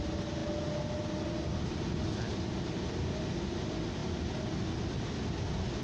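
Inside a 2007 New Flyer D40LFR diesel low-floor bus under way: a steady rumble of engine and road noise, with a faint steady whine over it.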